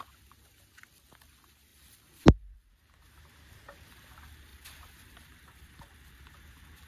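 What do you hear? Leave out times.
Small wood fire crackling, with scattered irregular pops and ticks over a faint steady background.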